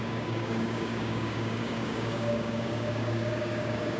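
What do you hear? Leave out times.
Steady hum of a New York City subway L train's R143 cars standing in the station with doors open, their onboard equipment running with a low drone and a few steady tones.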